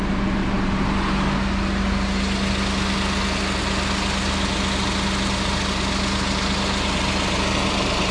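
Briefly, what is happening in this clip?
Mazda AZ-Wagon kei car's 660 cc three-cylinder engine idling steadily with the air conditioning running, a constant low hum.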